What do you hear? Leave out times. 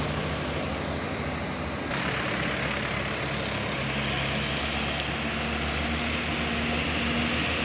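Heavy diesel truck engines running.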